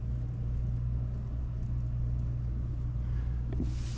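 Steady low rumble and hum of background noise. Near the end comes a short click, then a burst of hiss.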